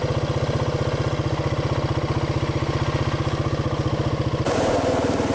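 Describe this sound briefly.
Four-wheeler (ATV) engine running under way.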